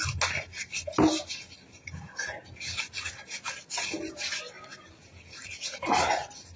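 Hands rubbing against each other, skin sliding over skin smeared with a mask paste, in scattered soft rubbing strokes. A single sharp click about a second in, and a louder rub near the end.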